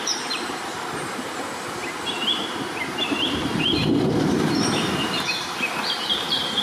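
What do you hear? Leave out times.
Steady rush of flowing stream water. It cuts to a quieter background where small birds chirp and twitter, with one brief low rushing noise.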